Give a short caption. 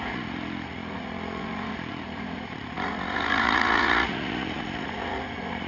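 Off-road ATV engine heard from onboard, its pitch rising and falling over and over as the throttle is opened and closed through the gears.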